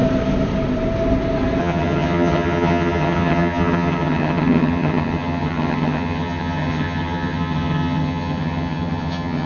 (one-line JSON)
{"title": "siegburg, bahnhof im regen - märz 2006 (binaural recording)", "date": "2006-03-10 17:10:00", "latitude": "50.79", "longitude": "7.20", "altitude": "59", "timezone": "Europe/Berlin"}